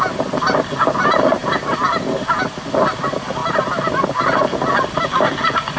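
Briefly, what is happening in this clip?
A flock of waterbirds calling continuously, many short overlapping calls with no pause.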